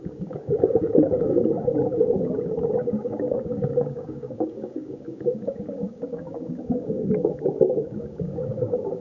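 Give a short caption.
Muffled underwater sound of scuba divers breathing through their regulators: a steady rumbling and gurgling of exhaled bubbles.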